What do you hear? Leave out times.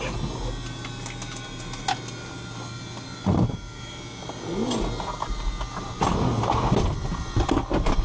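Cessna 172S's fuel-injected Lycoming four-cylinder engine idling, heard from inside the cabin.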